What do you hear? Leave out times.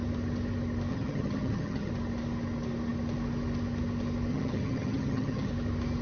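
Single-engine light plane's piston engine and propeller running steadily at climb power just after takeoff, heard inside the cockpit as a loud, even drone with a steady tone.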